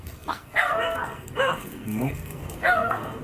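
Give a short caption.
A dog barking and yipping in a series of short, high-pitched calls.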